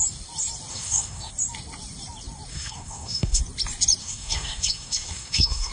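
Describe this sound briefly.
Wild birds chirping and calling throughout, many short high notes.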